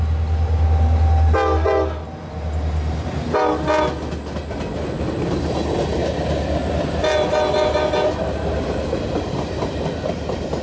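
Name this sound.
freight train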